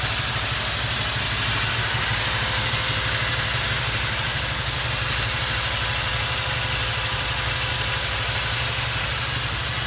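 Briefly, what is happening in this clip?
The 1956 Chevy truck's V8 engine, which the seller believes is a Chevy 350, idling steadily with an even, unchanging note.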